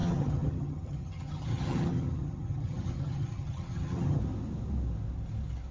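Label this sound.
car engine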